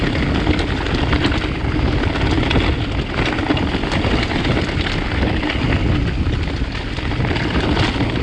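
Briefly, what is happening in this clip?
Riding noise from a downhill mountain bike run: wind buffeting a chest-mounted GoPro's microphones over the sound of the tyres rolling on a leaf-covered dirt trail, with scattered knocks and rattles from the bike.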